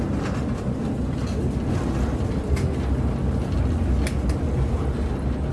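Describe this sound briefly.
KiHa 56 diesel railcar running, heard from inside the passenger cabin: a steady low diesel drone and running rumble, with a few sharp clicks from the track.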